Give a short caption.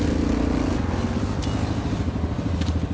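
ATV engine running hard with a steady low pulse, its revs climbing a few times.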